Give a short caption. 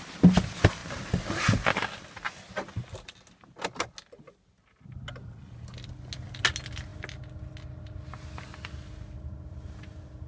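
Keys jangling and clicks and rustling as the car door is opened and someone settles into the seat. After a short near-quiet pause.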